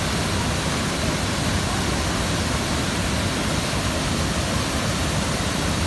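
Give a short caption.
Water pouring over a wide, low river waterfall: a steady, unbroken rush of falling water.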